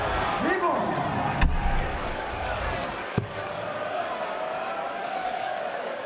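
A steel-tipped dart thudding into a Unicorn bristle dartboard, one sharp single hit about three seconds in, over the steady murmur of a large arena crowd. A similar sharp knock comes about a second and three-quarters in.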